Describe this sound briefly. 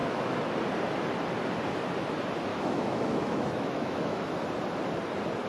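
Steady rush of surf breaking on a sandy beach.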